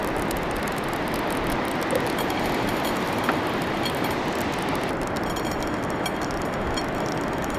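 Steady wash of surf and wind across the microphone, with a couple of faint clicks.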